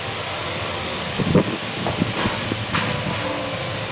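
Steady rushing background noise of the room, with a few faint knocks and clicks.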